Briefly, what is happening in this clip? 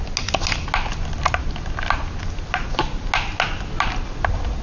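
Close-miked ASMR clicking and tapping.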